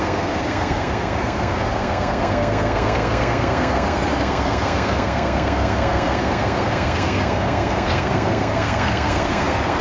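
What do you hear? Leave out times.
Eight-wheel-drive Tatra trial truck's diesel engine working under load as it crawls through mud and water.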